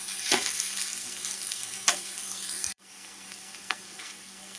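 Sliced bitter gourd and onions frying gently in oil in a kadhai on a low flame, a steady sizzle, with a few sharp clinks of the stirring spoon against the pan. The sizzle drops quieter about halfway through.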